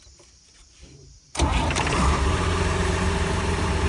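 International Harvester 1086 tractor's six-cylinder diesel engine starting about one and a half seconds in, catching at once and running steadily. The new starter drive engages without the rattle the old one made, whose overrunning clutch had locked up.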